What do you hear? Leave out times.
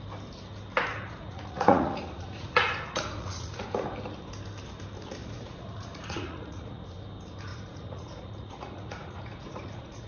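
Irregular clinks and knocks of utensils against dishes, scattered singly and in quick runs, some ringing briefly, over a faint low steady hum.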